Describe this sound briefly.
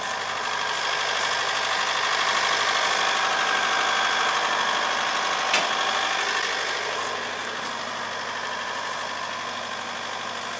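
Kubota combine harvester's diesel engine and threshing machinery running at working revs while reaping.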